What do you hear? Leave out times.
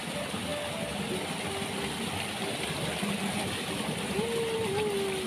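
Water pouring down a small waterfall and splashing into the pool below: a loud, steady rush close up.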